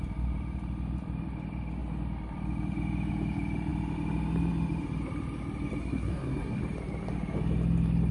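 Jeep Wrangler's engine running steadily at low revs as it crawls over rocks, getting a little louder near the end as it comes close.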